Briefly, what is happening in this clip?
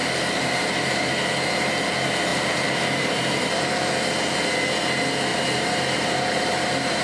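Tractor engine running steadily under load while pulling a field cultivator through the soil, heard from on the tractor: an even drone with constant tones.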